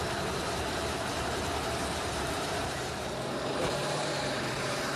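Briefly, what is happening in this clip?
International Harvester tractor's diesel engine at full throttle pulling a weight-transfer sled.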